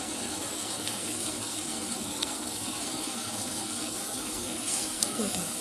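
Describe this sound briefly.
Creamy paneer gravy simmering in a non-stick pan, a steady bubbling hiss.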